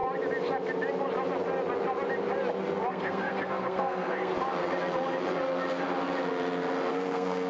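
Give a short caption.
Several 500cc solo sand-racing motorcycles running flat out together, their overlapping engine notes drifting up and down as they race.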